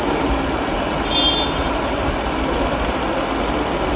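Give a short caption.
Steady low rumble of background noise, with faint irregular taps of a chef's knife cutting julienne strips on a plastic cutting board.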